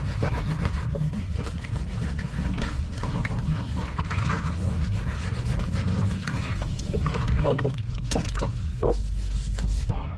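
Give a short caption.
Dishes washed by hand at an outdoor tap: water running and splashing in an aluminium basin while a sponge scrubs a plate and a pot.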